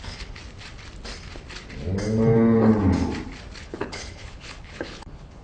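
A cow moos once, a low call lasting about a second, around the middle. Before and after it comes the rasp of a stone roller grinding wet herbs on a flat grinding stone in repeated strokes.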